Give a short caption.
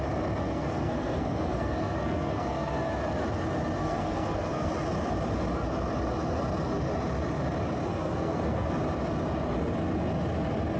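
Jet engine idling on the ground: a steady rumble with a faint high turbine whine.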